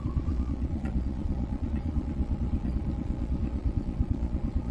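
An engine idling steadily: a low rumble with a fast, even pulse.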